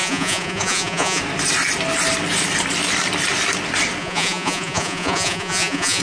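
A fork stirring wet cornmeal batter in a stainless steel bowl, the metal tines scraping and clinking against the bowl in short, irregular strokes. Water is being stirred into the dry mix to keep it free of lumps.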